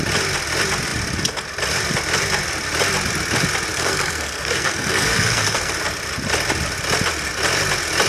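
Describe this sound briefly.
Honda CD125T's small parallel-twin engine running at idle with a mechanical rattle.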